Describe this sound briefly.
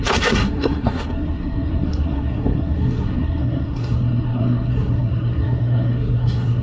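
Steady low hum of room tone.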